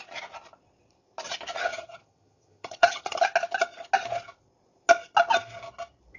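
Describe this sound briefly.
Metal spoon scraping and clinking against the inside of an opened tuna tin as the flakes are scooped out.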